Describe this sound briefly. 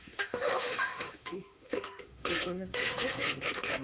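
Metal spoon stirring potato chunks into fried chicken masala in a metal pot, scraping and clinking against the pot with a ringing tone.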